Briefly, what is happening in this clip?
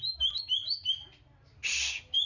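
Cucak ijo (green leafbird) singing in loud phrases of quick, high, whistled notes.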